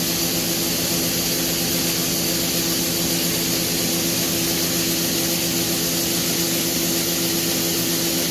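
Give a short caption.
John Deere 9500 combine running steadily while unloading, its engine and unloading auger making a steady drone with several hum tones. Over it is a strong hiss of shelled corn pouring from the auger spout into the grain wagon.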